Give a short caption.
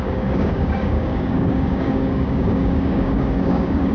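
Cabin running sound of a JR East E231 series 1000 renewed commuter train under way: a steady rumble of wheels on track, under a motor whine whose two tones climb slowly in pitch.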